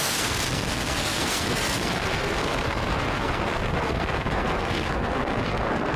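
Heavy wind buffeting on a helmet-mounted camera's microphone as a racing motorcycle is ridden at speed, with the engine only faintly heard underneath. The high hiss of the wind thins out in the second half as the bike enters a bend.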